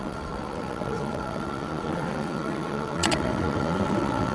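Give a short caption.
Steady room noise in a lab classroom.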